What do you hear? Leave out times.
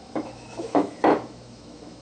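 Hollow tube covers knocking and being set down on a wooden tabletop, in two clusters of about three sharp knocks each.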